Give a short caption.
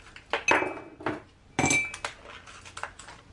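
Hard ceramic and metal kitchenware clinking and knocking as it is handled on a counter, four separate clinks with a short ring after each.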